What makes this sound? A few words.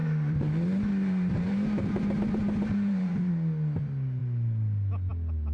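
car engine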